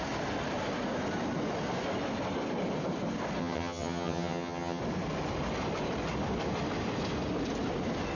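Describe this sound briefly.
Freight train of loaded flatcars rolling past at close range: a steady loud noise of steel wheels on rail and rattling cars.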